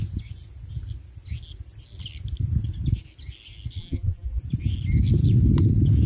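Birds calling in a series of short chirps, over a low rumbling noise that grows louder in the last two seconds.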